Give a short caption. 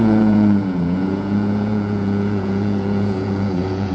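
Semi truck's diesel engine under full load, pulling a weight-transfer sled down the track.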